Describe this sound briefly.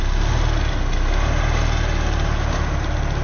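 Heavy truck's diesel engine running as the truck moves slowly.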